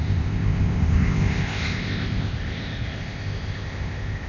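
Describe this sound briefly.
Engine and road noise of a vehicle heard from inside its cabin.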